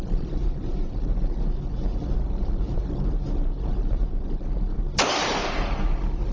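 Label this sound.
pistol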